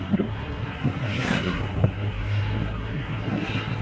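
Steady engine hum and road noise from riding in a moving vehicle, with a passing motorcycle swelling briefly about three and a half seconds in.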